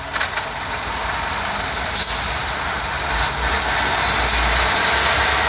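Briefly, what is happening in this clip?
Tatra 815 Agro truck's air-cooled diesel engine running while the raised body tips out a load of corn silage, with a few short sharp knocks along the way.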